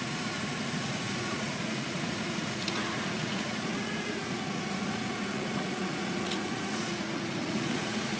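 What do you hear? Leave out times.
Propane forklift engine idling steadily.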